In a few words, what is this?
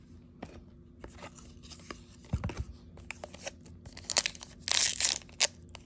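foil wrapper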